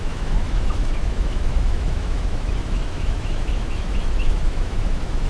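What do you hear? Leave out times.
Bird chirping.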